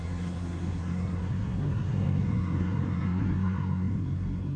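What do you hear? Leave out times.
Toyota Hilux pickup engines running at low, steady revs as the trucks crawl up a dirt trail, with the sound of tyres rolling over dirt and leaves.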